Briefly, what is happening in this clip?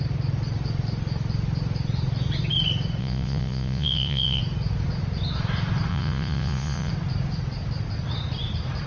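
Forest ambience: an insect trills steadily in fast, even pulses at a high pitch, with scattered short bird chirps and a steady low background rumble.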